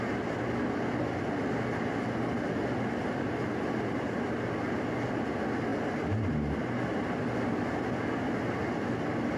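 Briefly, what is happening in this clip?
A steady, even rushing noise with no clear pitch or rhythm, like air moving from a fan or blower.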